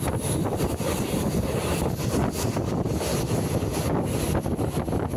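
Wind buffeting the microphone at the open window of a moving DEMU train, over the train's steady running rumble.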